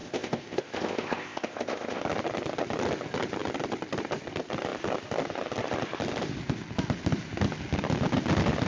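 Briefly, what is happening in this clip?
Fireworks and firecrackers going off in a dense, unbroken barrage of overlapping bangs and crackling, easing only briefly a few times.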